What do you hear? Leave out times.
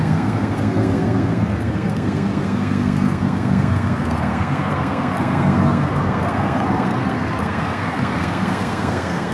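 Busy city road traffic with engines running.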